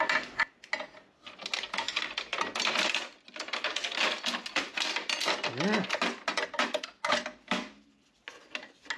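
Small metallic clicks and taps, in quick irregular runs, as a DRO scale and its end brackets are handled and knocked against a mini lathe's steel bed, with a brief pause near the end.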